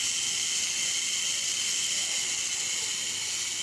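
K'nex model's motor-driven plastic gears and chain running, a steady, high-pitched whirring rattle.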